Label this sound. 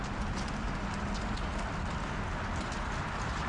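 footsteps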